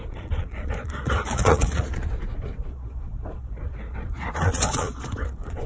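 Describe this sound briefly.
Dalmatian panting, in two bouts of quick rhythmic breaths.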